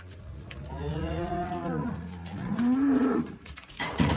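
Cattle mooing: one long, drawn-out moo that rises and falls in pitch and swells loudest near its end. About four seconds in there is a brief, sharp loud noise.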